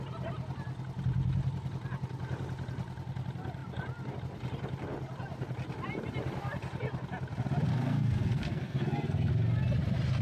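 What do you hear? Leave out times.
Polaris RZR side-by-side engine running at low, steady throttle with a fast chug as it creeps down a steep rock face.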